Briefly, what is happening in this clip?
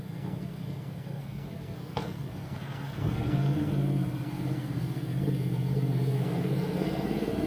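A road vehicle's engine running close by.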